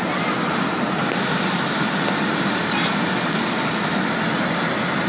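Steady drone of a passenger plane's cabin noise, even and unbroken, with one short click about a second in.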